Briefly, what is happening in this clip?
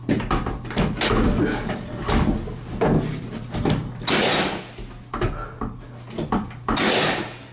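Wooden window trim being handled and fitted against a window frame: a run of irregular knocks, taps and clatter.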